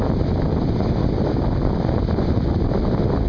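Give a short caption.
Strong wind buffeting the microphone in a steady, loud low rumble, with the wash of breaking surf beneath it.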